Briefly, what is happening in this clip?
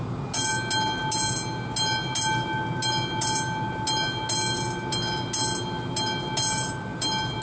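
Level-crossing warning bell.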